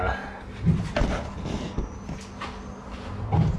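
Close handling of a camera in a kitchen: a few dull knocks and bumps, the loudest near the end, with a short pitched call right at the start.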